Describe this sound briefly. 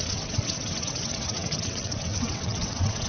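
Steady outdoor background noise: an even hiss with a low, engine-like hum beneath it.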